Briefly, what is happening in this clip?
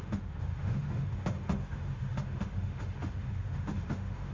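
12-inch gauge miniature railway carriage running along the track: a steady low rumble, with frequent irregular clicks and knocks from the wheels and carriage.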